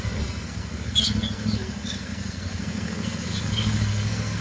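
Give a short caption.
Royal Enfield Interceptor 650's parallel-twin engine running at low speed as the bike is ridden slowly, its loose drive chain just tightened.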